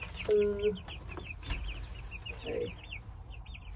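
Young chickens peeping continuously in rapid, high chirps. A short, louder low tone cuts in about half a second in.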